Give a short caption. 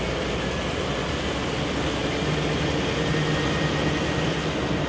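Scania L113CRB bus's rear-mounted 11-litre six-cylinder turbo CNG engine heard from inside the passenger cabin.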